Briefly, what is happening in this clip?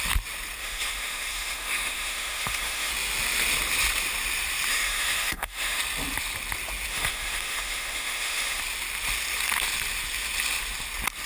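Whitewater rushing and splashing around a slalom kayak running a rapid, with paddle strokes in the water, heard close up from a camera on the kayak's deck.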